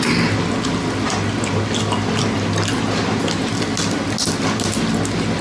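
Close-up eating sounds: chewing and wet squishing, with scattered small clicks as crawfish shells are pulled apart, and one sharper click about four seconds in.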